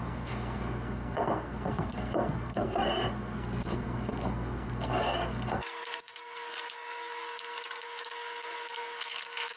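A metal fork mashing peeled bananas in a glass mixing bowl, its tines clicking and scraping against the glass. The clicks come only now and then at first, and in quick, dense runs from about six seconds in.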